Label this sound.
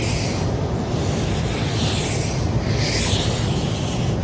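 sand scratching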